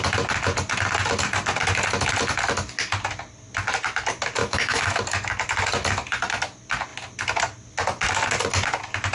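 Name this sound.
computer keyboard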